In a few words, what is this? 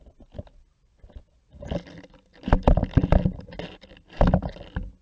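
underwater camera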